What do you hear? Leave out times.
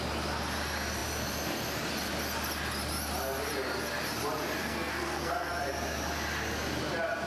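Electric short course RC trucks racing on a dirt track, their motors whining up and down in pitch as they accelerate and brake. Indistinct voices talk over them, with a steady low hum underneath.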